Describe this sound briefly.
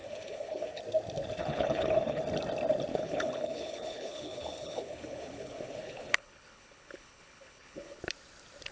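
Underwater sound of a scuba diver breathing through a regulator.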